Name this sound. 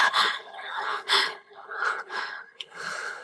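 breathing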